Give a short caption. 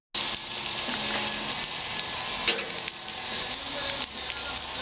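Hot dogs sizzling on a barbecue grill grate, a steady hiss broken by occasional sharp clicks of metal tongs turning them.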